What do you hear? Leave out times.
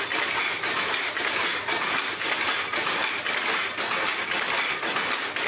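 Power loom running: a fast, steady metallic clatter of its moving parts.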